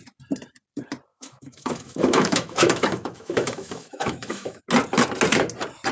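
Plastic windshield cowl panel on a 2022 Ford Maverick knocking and clicking as it is pried and worked loose from its retaining clips, a quick run of sharp knocks that comes thicker about two seconds in.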